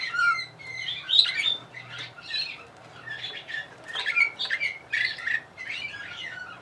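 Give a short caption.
Domestic canary singing.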